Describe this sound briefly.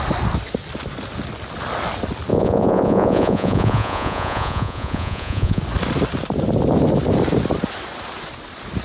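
Wind buffeting the microphone of a camera carried at speed down a groomed snow piste, rushing in loud surges.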